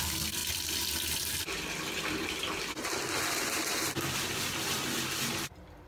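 Bathtub faucet turned on and running hard, water gushing into the tub. It cuts off suddenly about five and a half seconds in.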